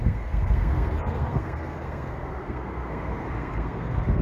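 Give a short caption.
Outdoor city-street ambience: a steady rumble of traffic.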